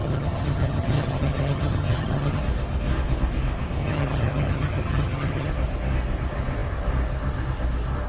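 Steady, loud low rumble of vehicle noise.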